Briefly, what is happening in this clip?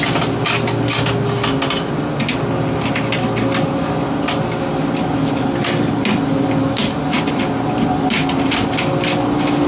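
Irregular clicks and light metallic taps of the sheet-metal lampholder bracket and wiring of a fluorescent light fixture being handled, over a steady low hum.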